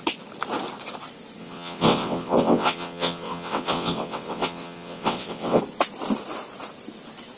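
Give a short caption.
Irregular knocks and heavy thuds as oil palm fruit bunches are speared with a spiked pole and thrown into a pickup truck's bed, landing on the load.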